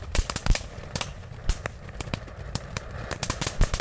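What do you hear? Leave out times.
Small category 1 consumer fireworks going off in rapid strings of sharp pops and cracks.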